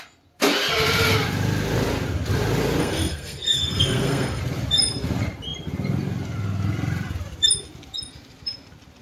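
Small motor scooter engine running as the scooter pulls away and rides past close by, then fading as it moves off down the lane. The engine sound comes in suddenly about half a second in and drops away over the last few seconds.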